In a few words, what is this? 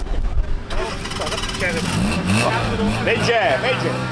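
car engine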